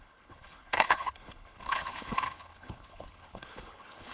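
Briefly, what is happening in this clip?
Footsteps going down a shallow, stony creek bed: irregular splashes and crunches in water and on gravel.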